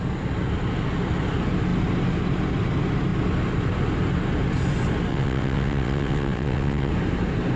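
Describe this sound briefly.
A steady low mechanical hum under an even hiss, unchanging throughout.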